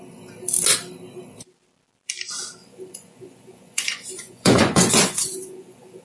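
Side cutters snipping through a wooden popsicle stick with one sharp crack about half a second in. Light ticks of wooden craft sticks being handled follow, then a louder brief burst of clattering handling noise about four seconds in.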